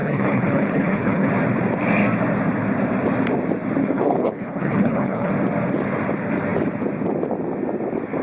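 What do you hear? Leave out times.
Engine of a full-size convertible 'donk' on 30-inch wheels running steadily at low speed as it rolls slowly by, with voices in the background.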